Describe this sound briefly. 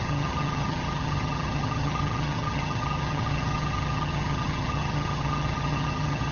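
A small engine running steadily at idle, with a steady high whine over it.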